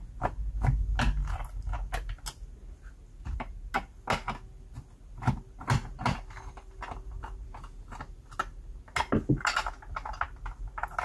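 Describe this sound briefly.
Irregular small clicks and ticks of a screwdriver turning screws out of a steam iron's plastic housing.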